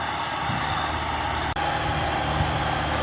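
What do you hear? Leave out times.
Kubota M6040SU tractors' diesel engines running steadily under load as they drag and push wet soil, with a few short clunks.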